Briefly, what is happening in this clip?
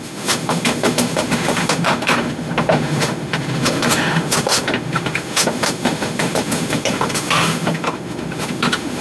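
Plastic cowl panels of a Daelim Citi Best scooter being handled and fitted back onto the frame: irregular clicks, knocks and rattles of plastic against the bike.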